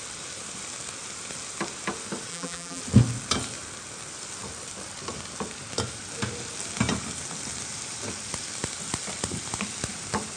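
Chopped onion, garlic and coriander sizzling in oil in a frying pan, stirred with a wooden spoon: a steady frying hiss with frequent taps and scrapes of the spoon against the pan, the loudest knock about three seconds in.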